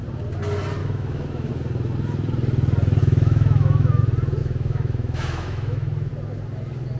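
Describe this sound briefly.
Low engine rumble of a passing motor vehicle.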